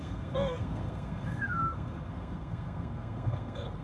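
Inside the cabin of a Mercedes S55 AMG at Autobahn speed: a steady low rumble of engine, tyres and wind. A short, faint falling whistle-like tone comes about one and a half seconds in.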